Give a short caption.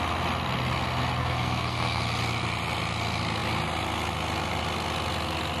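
Belarus tractors' diesel engines running hard under heavy load, a steady low drone with a rapid firing beat, as they strain to pull a stuck, fully loaded sugarcane trolley free.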